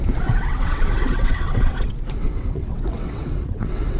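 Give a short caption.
Wind buffeting the microphone and water sloshing against a small boat's hull, a steady rough rumble.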